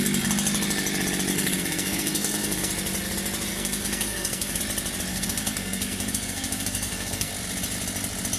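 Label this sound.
pole chainsaw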